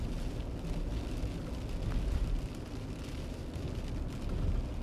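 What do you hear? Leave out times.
A car driving through rain on a wet road, heard from inside the cabin: a steady low rumble of engine and tyres with a hiss of rain and spray above it.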